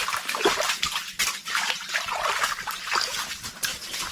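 Water splashing and sloshing in an ice-fishing hole: a run of quick, irregular splashes.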